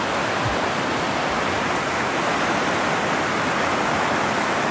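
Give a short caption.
A river rushing over rocks in shallow rapids: a steady hiss of white water.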